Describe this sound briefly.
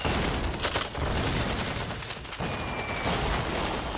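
Heavy battle gunfire: a dense, continuous fusillade of rifle and light machine-gun fire, the shots overlapping without a break.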